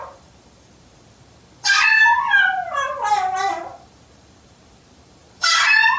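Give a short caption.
Maltese dog whining: three long, drawn-out whimpers that each slide down in pitch. It is left home alone and whining at the front door for its family, a sign of separation distress.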